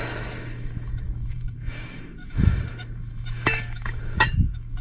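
Dry leaves rustling underfoot, then a steel T-handled digging tool clinking sharply against stones twice near the end, each strike ringing briefly. A steady low hum runs underneath.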